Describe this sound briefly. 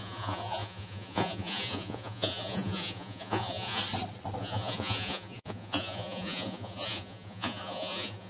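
A metal spoon stirring and scraping through thick cream in a stainless steel pan, with irregular clinks against the pan's sides and bottom. The buffalo-milk cream has melted and is starting to separate and thicken toward a paste as it is cooked down into ghee.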